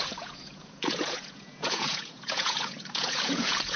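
A small hooked fish thrashing and splashing at the water's surface as it is grabbed by hand, in several separate bursts of splashing.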